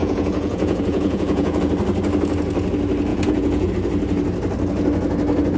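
LG TurboWonder 6.0 kg top-load washing machine spinning fast in its spin cycle: a steady hum with rapid, even knocking. The load is unbalanced and the tub is knocking about as it spins.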